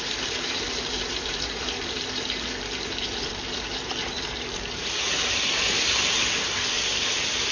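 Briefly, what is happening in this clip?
Beef tocino sizzling as it fries in oil in a nonstick wok.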